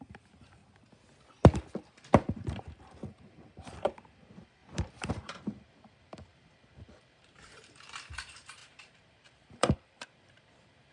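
A series of irregular knocks and clatters, the loudest about one and a half seconds in and again near nine and a half seconds in, with faint rustling between them.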